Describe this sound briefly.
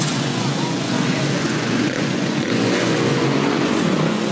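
Supermoto motorcycle engines running, their pitch rising and falling as the throttle is blipped, with people's voices mixed in.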